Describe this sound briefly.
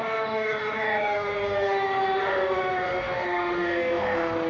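Firehouse siren winding down, its pitch falling slowly.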